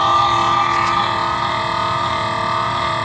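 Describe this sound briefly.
The cooling fan of a 48 V 360 W switching power supply runs with a loud, steady whine made of several wavering tones; the owner says the fan works very badly after one month.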